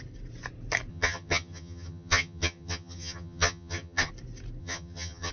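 A deck of oracle cards being shuffled by hand: a quick, irregular run of sharp card clicks and snaps, about three or four a second.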